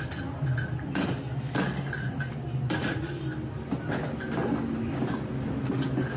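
Small plastic toy dishes and utensils clattering as they are handled and put away: a string of short, irregular clacks and knocks, over a steady low hum.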